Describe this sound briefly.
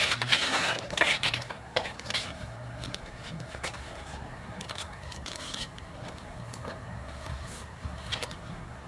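Paper packaging being handled: rustling and crinkling with small taps and clicks as a bookmark charm is pulled from its paper card and a notebook is opened.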